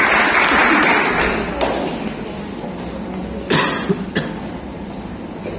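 Audience applause and clapping fading out over the first two seconds. Then a quieter room with one short, sharp cough-like noise about midway and two fainter clicks just after.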